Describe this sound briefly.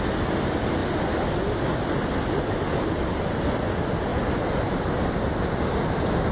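Iguaçu Falls' cascades and the rapids below them rushing: a loud, steady wall of falling and churning water, with wind buffeting the microphone.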